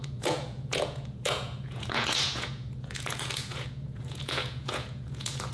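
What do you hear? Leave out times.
Thick glossy slime being squeezed and folded by hand.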